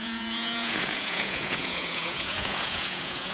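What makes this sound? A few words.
grass trimmer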